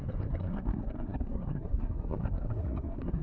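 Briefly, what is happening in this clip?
Rumble of a departing Kita-Osaka Kyuko 9000 series subway train carrying on steadily into the tunnel just after its tail has passed, with the rush of air it leaves behind buffeting the microphone.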